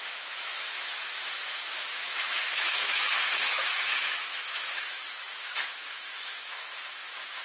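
Red deer wading into a shallow, muddy puddle: a run of splashy, crackling steps in the water from about two and a half to four seconds in, and a single sharp splash or click near six seconds. Under it all runs a steady hiss.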